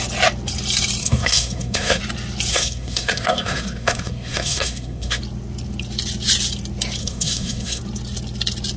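Basmati rice being poured from a plastic measuring cup into a steel pot of liquid: irregular clicks and clinks of grains and the cup against the pot, thickest in the first half and thinning out later.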